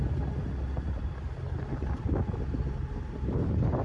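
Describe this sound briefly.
Wind buffeting the microphone and rushing water on the deck of a sailing catamaran under way, over a steady low hum.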